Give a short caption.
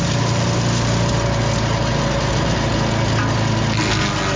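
ECHO Bear Cat SC3306 chipper shredder's gas engine running steadily at speed while limbs are fed into it, with bursts of crunching and cracking as the branches are chipped.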